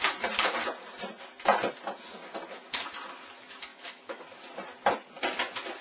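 A computer keyboard clattering as it is hammered and knocked about on a desk: a run of sharp, irregular clacks and knocks.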